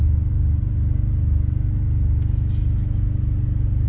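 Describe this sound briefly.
A diesel engine idling steadily, giving a low drone, with a few light clicks of utensils and dough against the cooking pot.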